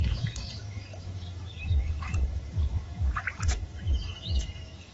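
Dull squelching splashes in shallow muddy water, about two a second, like wading steps through mud, with a few short bird chirps in the middle.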